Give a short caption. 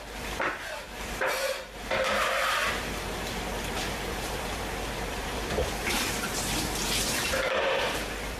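Olives frying in tomato paste in a pan, a steady sizzle, broken by several short clatters and scrapes of utensils against the pan as chopped tomato is added.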